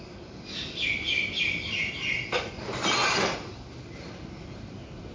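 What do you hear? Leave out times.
Several short clattering crashes, like dishes or utensils knocked together.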